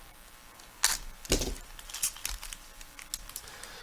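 Foil wrapper of a trading-card hobby pack being cut and torn open by gloved hands: crinkling and rustling with a run of sharp clicks, the loudest about a second in and again about half a second later.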